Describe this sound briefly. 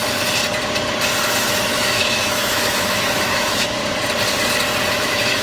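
A shoe-repair finishing machine's electric motor running with a steady hum, with the hiss of abrasion as a shoe is worked against the spinning wheel. The hiss eases briefly a few times.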